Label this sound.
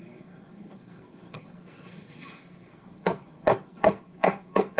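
knocking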